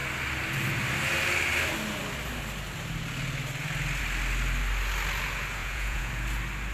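A motor vehicle's engine running steadily, its pitch shifting a little about halfway through.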